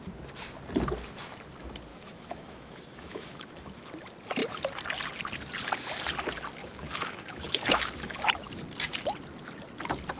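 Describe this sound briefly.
Sea water splashing and slapping against a kayak while a hooked sea bass is drawn to the surface alongside.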